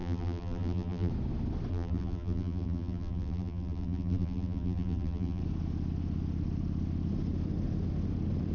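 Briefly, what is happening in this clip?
Harley-Davidson V-twin motorcycle engine running steadily under way.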